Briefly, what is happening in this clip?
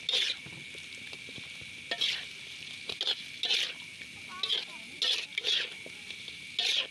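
Eel pieces sizzling as they fry in oil in a metal wok.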